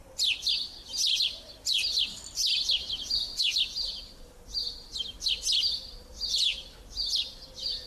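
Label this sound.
bird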